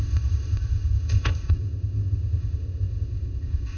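Steady low rumble of running laundromat machines, with a short sharp clack about one and a half seconds in.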